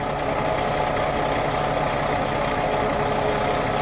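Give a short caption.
Diesel engine running steadily, heard from inside a truck cab.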